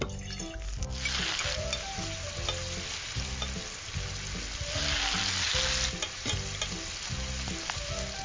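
Chopped onion, spices and tomato sizzling in hot oil in a tiny stainless steel pan while a spoon stirs them. The sizzle starts a little over half a second in and is loudest from about four and a half to six seconds in.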